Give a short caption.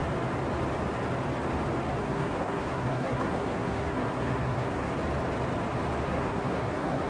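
Steady cockpit noise of a U.S. Air Force RC-135 four-engine jet in flight.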